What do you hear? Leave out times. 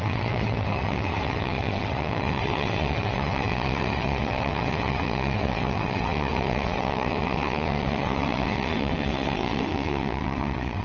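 EMD WDP4D diesel locomotive passing close by hauling a DEMU passenger train.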